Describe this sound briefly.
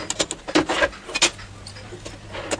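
Ceramic tiles and hand tools being handled on a hard floor: scattered clicks, taps and light clinks, with a few sharper knocks.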